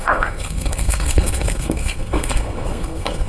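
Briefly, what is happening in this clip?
Close-miked chewing of a mouthful of food.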